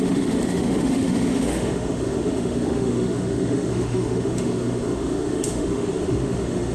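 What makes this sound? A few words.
sewing machine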